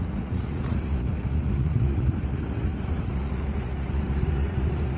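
Engines of a pickup truck and a heavy work truck running at low speed close by, a steady low rumble, as the pickup edges forward.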